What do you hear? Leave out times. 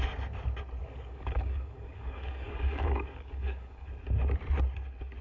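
Water sloshing and bubbling around a speargun-mounted camera at the river surface as it is pushed through submerged reeds, with low rumbling and scattered knocks.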